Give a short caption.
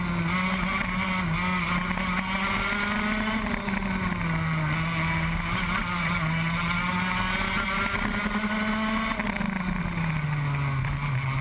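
Racing kart engine running hard, heard from a camera mounted on the kart. Its pitch drops and climbs again several times as the driver slows for corners and accelerates out.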